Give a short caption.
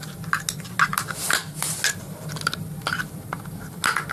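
Scattered sharp plastic clicks and taps from AAA batteries being pried out of a tight battery compartment in a small handheld device, over a faint low hum.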